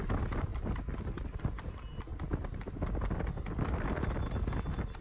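A horse's hooves clip-clopping fast on an asphalt road as it pulls a light two-wheeled racing cart. The hoofbeats come in a quick, steady run over a low rumble.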